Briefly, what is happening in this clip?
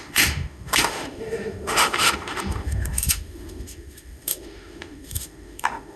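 Walnuts being cracked by striking them with a hand-held stone against a stone block: clusters of sharp cracks and taps as the shells break.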